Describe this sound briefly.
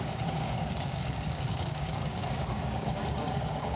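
BriscaF1 stock cars' V8 engines running steadily as the cars circulate the shale oval, a loud, continuous low engine rumble.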